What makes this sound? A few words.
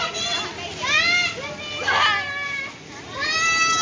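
children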